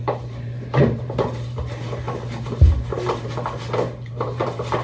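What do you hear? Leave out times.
A stick stirring and scraping a thick, sticky mixture in a plastic cup.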